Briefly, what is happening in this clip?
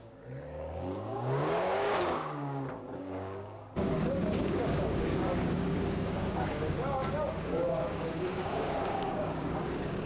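Car engines of cars driving out one after another.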